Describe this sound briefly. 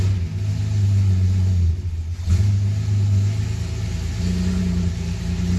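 Chrysler slant six inline six running at a fast idle of roughly 1,500 rpm just after a cold start, heard from inside the car, its solid-lifter valve train freshly set to a lash of 4 and 6 thousandths.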